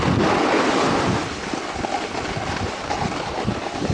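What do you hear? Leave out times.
Snowboards scraping and sliding over packed snow, with wind buffeting the microphone.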